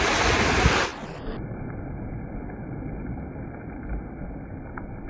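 Small waves washing up a sandy beach as a steady rush of water and foam. About a second in, the sound turns suddenly much quieter and duller, the rush going on as a muffled low rumble.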